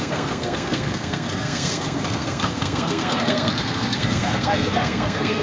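Boat engine running at idle, a steady low rumble, with indistinct voices of people nearby.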